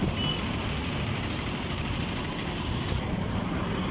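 Street traffic heard from a moving vehicle: a steady rumble of engines and tyres.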